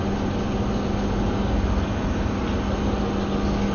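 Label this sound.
machine hum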